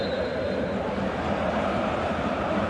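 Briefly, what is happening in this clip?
Steady din of a football stadium crowd, growing a little louder as a penalty kick is about to be taken.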